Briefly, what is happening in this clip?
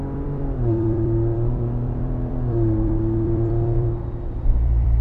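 Exhaust of a Ford Bronco's 2.7L EcoBoost twin-turbo V6 through a CVF turbo-back system with high-flow cats, deep in tone.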